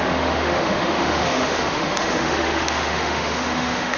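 Steady low mechanical hum of a running motor, even throughout, with a few faint clicks.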